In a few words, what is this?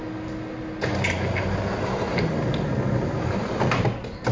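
coffee machine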